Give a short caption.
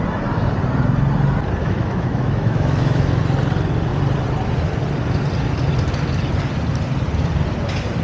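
Town street traffic: vehicle engines running and passing, with a steady low engine hum.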